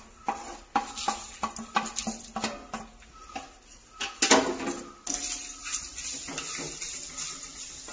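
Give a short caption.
A spoon stirring and scraping grated coconut as it roasts in a pan, with repeated clinks and knocks of the spoon against the pan over a faint sizzle.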